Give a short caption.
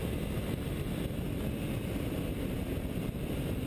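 Kymco Quannon 125 motorcycle's single-cylinder engine running at road speed under heavy wind rush on the helmet-mounted microphone. The engine note drifts slightly lower.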